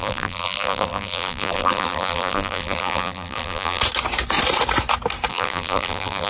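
Cardboard-and-plastic blister pack of a diecast toy car being torn open by hand: irregular tearing, crackling and crinkling of card and plastic.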